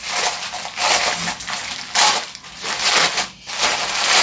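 A plastic packaging bag being crinkled and pulled open by hand: a run of crackling rustles, loudest about two seconds in and again near the end.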